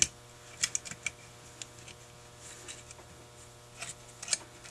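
Light, scattered clicks and taps of small metal parts as the choke linkage rod is worked into the fast idle cam of a Carter YFA carburetor. Most come in the first second and a half, and a couple more follow near the end, over a faint steady hum.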